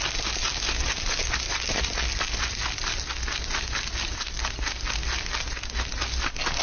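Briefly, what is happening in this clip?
Young rabbits chewing fresh grass close up: a rapid, continuous crunching of many quick clicks, over a steady low hum.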